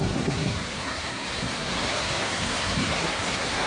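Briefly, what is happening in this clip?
Heavy rain pouring onto a flooded street, a loud steady hiss.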